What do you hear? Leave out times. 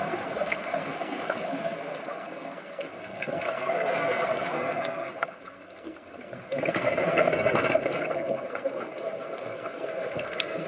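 A scuba diver breathing through a regulator underwater: a high hiss on each inhale and a rush of exhaled bubbles.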